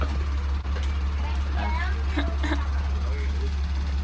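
Open-sided parking-lot tram in motion: a steady low drone from the moving tram, with faint voices of riders in the background.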